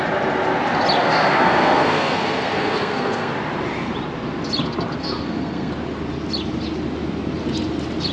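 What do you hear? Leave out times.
A motor vehicle passing on the road.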